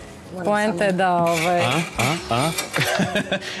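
A large kitchen knife slicing on a wooden cutting board, with a few sharp knocks and clinks of utensils, under people's voices.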